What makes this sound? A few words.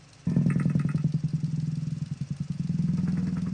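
imitated engine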